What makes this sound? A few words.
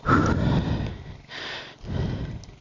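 breathing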